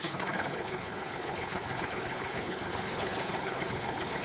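Tractor engine idling steadily, a continuous even running sound.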